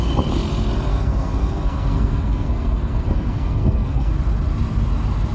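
Car driving along a road: a steady low rumble of engine and tyre noise, heard from inside the moving car.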